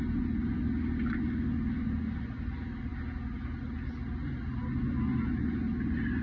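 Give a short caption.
Steady low hum of running mechanical-room equipment, with scattered faint clicks and rustles from handling wires and tools.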